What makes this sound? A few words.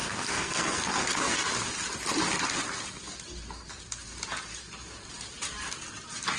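plastic bag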